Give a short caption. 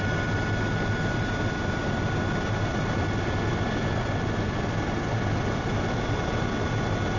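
Helicopter in cruise flight heard from inside the cabin: a steady, unbroken drone with several high, steady whining tones over it.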